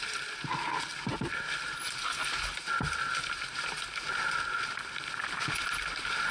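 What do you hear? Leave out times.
Mountain bike descending a rough, wet, rocky trail: a steady rush of tyres over dirt, broken all the way through by irregular knocks and rattles as the bike hits roots and stones, picked up by a camera mounted on the bike.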